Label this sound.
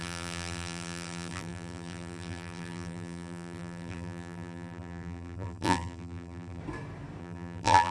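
sizzling curry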